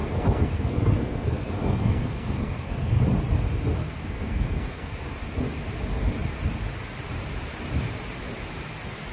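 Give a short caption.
Steady rain hissing on trees.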